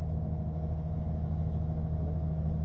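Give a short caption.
A heavy-machinery diesel engine idling steadily at an even low speed.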